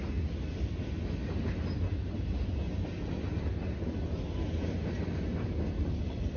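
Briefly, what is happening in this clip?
Freight train's covered hopper and tank cars rolling past, a steady rumble with occasional wheel clicks over the rail joints.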